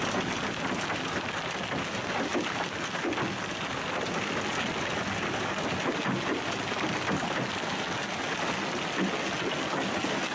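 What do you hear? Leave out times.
Rain and small hail pelting the car, a dense steady hiss.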